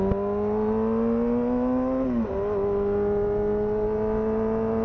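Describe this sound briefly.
2023 Kawasaki ZX-6R's 636 cc inline-four engine under way.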